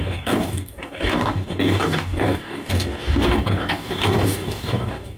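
Footsteps on the dirt and rock floor of a narrow mine tunnel, roughly two steps a second, each with a short echo.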